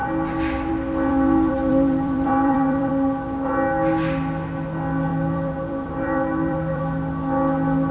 Berlin Bürknerstr., backyard window - distant sunday churchbells
07.12.2008 10:50, sunday church bells, winter morning
Berlin, Germany